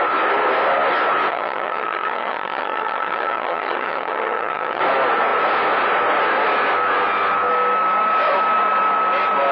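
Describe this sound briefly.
CB radio receiving long-distance skip on channel 28: steady static, a thin whistling tone that runs through most of it with small jumps in pitch and a few breaks, and faint unintelligible voices under the noise.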